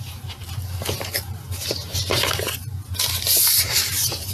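A picture book being opened and its pages handled: faint paper rustles and light taps, with a brief louder rustle about three and a half seconds in.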